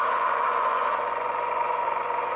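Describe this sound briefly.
Combination bench grinder and belt sander motor spinning up and running with a steady whine. A small metal door-lock part is pressed against the sanding belt in several passes to grind off damage, each pass adding a louder rasping hiss.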